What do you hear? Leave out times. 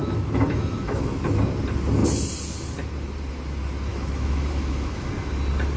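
Low steady rumble of heavy diesel machinery.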